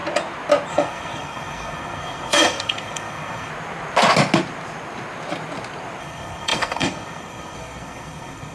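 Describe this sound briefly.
Hand pop-rivet tool setting rivets in a sheet-metal box: a series of sharp clicks and snaps as the handles are squeezed.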